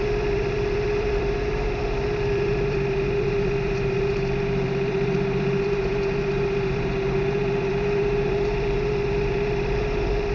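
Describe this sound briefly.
New Holland farm tractor's diesel engine running at a steady, even speed while tilling a field, a constant engine hum with no change in pitch.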